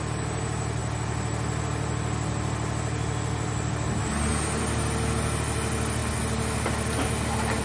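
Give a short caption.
Hydraulic car-shell baler running steadily under load, its power unit humming as the press lids fold down and compact a scrapped car body.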